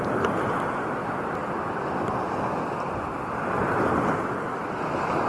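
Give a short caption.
Sea water lapping and sloshing close to the microphone, with wind buffeting it.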